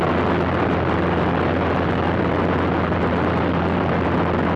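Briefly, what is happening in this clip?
Cessna Skylane's piston engine and propeller running steadily in flight, a constant low drone under a loud, even rush of wind.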